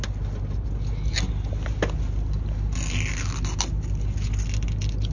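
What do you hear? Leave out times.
Small metal scraper blade scratching and clicking against a steel truck bed while old vinyl decal lettering is lifted and peeled off, in irregular short strokes over a steady low hum.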